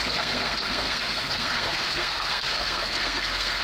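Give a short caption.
Water of an underground spring running steadily over rocks, with a few short clicks and splashes.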